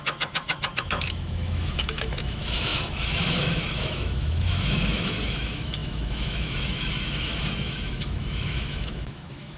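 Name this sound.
ratchet wrench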